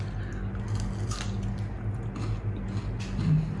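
Chewing a mouthful of KitKat chocolate wafer, heard faintly as a few soft crunches and clicks over a steady low hum.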